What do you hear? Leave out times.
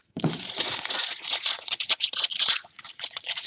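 Foil wrapper of a trading card pack crinkling and crackling as it is torn open and crumpled by hand, in uneven bursts with short pauses.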